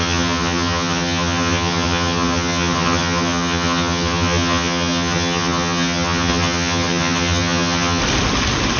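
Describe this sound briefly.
Combine harvester running while cutting corn: a low rumble.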